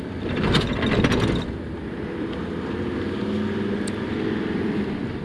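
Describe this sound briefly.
Bus engine heard from inside the cabin, pulling away and climbing in pitch as it picks up speed.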